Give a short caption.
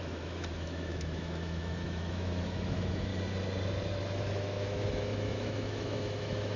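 Honda CBR650R's inline-four engine running steadily, with its pitch shifting a little as it goes.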